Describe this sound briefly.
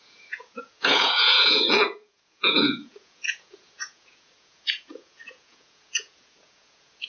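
A man eating salad coughs and burps loudly.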